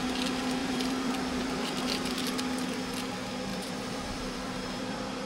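Steady low hum of equipment in a projection room, with faint scattered clicks and rustles of hands working a braided cable and cable knife.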